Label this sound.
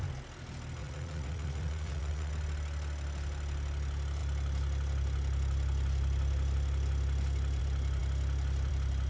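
car engine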